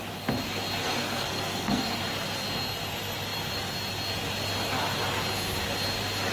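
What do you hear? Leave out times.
Vacuum cleaner running steadily with a high whine, its floor head working over a rug.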